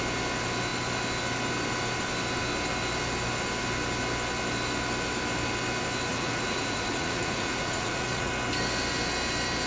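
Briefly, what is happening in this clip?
Steady machine hum with several steady whining tones from a MAT 253 isotope-ratio mass spectrometer as its bellows drive slowly moves the variable-volume bellows.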